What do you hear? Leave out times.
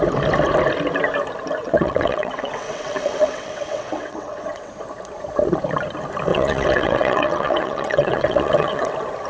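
Scuba regulator breathing under water: a hiss on each breath in.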